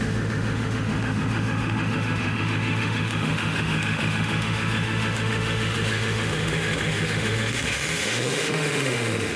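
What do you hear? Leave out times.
The 239 cubic-inch flathead V8 of a 1941 Ford pickup, running steadily.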